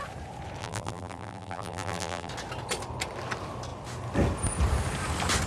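Night street ambience: a steady low hum and hiss with scattered sharp clicks, and a low rumble that swells about four seconds in.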